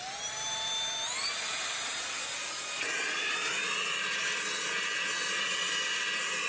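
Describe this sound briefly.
Autobot VX handheld cordless vacuum cleaner switched on: its motor spins up with a rising whine and runs with a steady hiss.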